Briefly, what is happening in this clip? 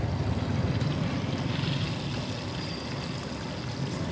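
Battered fish pieces deep-frying in a large wok of hot oil, the oil sizzling and bubbling steadily, with a low hum underneath.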